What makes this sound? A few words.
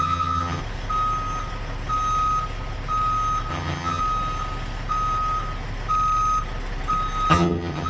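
reversing alarm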